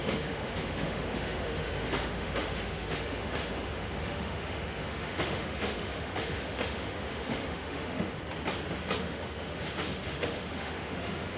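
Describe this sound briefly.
Diesel freight locomotive D-2351 running with a train of container wagons.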